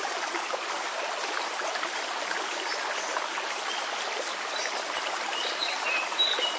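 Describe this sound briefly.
Waterfall spilling in many thin streams over rock, a steady rushing of water.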